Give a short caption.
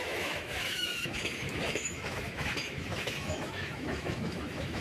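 Indian Railways container freight train's wagons rolling past close by: a steady rumble of steel wheels with clickety-clack over the rail joints and wheel squeal at times.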